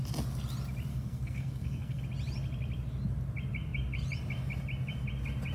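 A bird's rapid trill of high, evenly spaced chirps, twice: a short run about one and a half seconds in, then a longer one from about three and a half seconds on, over a steady low hum.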